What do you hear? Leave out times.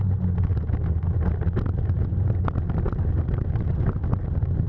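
Ski-Doo Mach Z's Rotax 1000 SDI two-stroke twin idling steadily, picked up by a camera clamped to the sled.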